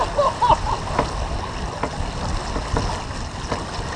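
Wind buffeting the microphone and water rushing past the hull of a sailboat under way, heeled over in a fresh breeze, with occasional knocks.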